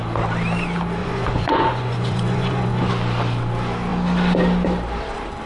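Squeegee stroke through ink on a screen-print screen, then a sharp knock about one and a half seconds in and two lighter clicks near the end as the hinged screen on the hand press is lifted off the printed shirt, over a steady low hum.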